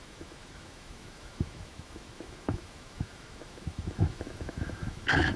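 Tokyo Marui M4 MWS gas blowback airsoft rifle firing a quick string of about four shots near the end, each a sharp crack of gas and cycling bolt. Before that there are only a few faint small knocks.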